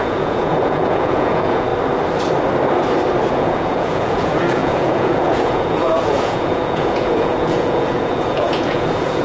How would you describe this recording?
MRT Hua Lamphong in Bangkok, Thailand, 24, Jan, 2010